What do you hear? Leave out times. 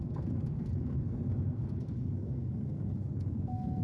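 Car driving on a gravel road, heard from inside the cabin: a steady engine and tyre rumble with gravel crackling under the tyres.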